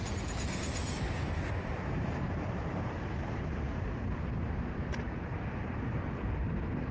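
Low rumble of a twin-engine jet airliner landing and rolling out on the runway, with a high engine whine that stops under two seconds in. A single sharp click comes about five seconds in, and the rumble grows louder near the end.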